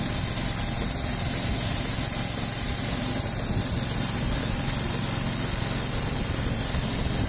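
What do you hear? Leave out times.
Walk-behind road-line marking machine running steadily: its small engine hums while a strong, even hiss comes from its two spray guns laying paint in a double line.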